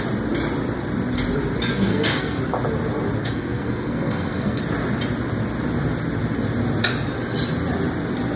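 Buffet restaurant background: a steady hiss and murmur with dishes and cutlery clinking now and then.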